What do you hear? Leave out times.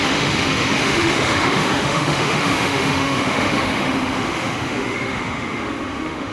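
Box wagons of a long freight train rolling past on steel rails, with a thin, steady wheel squeal over the rumble.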